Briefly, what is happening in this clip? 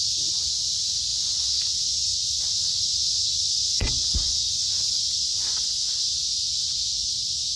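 A dense chorus of cicadas buzzing in a steady, high-pitched drone.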